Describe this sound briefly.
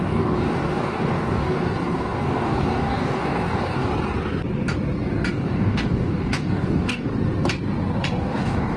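Gas welding torch flame hissing steadily while cast iron is welded onto a worn cast iron piston with a filler rod.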